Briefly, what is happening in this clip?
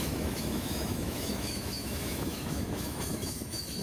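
Freight cars of a long CSX manifest train rolling past.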